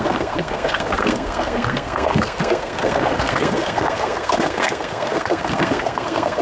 Misery Bay, Manitoulin Island, ON, Canada - Misery Bay summer midday
Warm summer day at Misery Bay. Waves on rocky shoreline. Zoom H2n with EQ/levels postprocessing.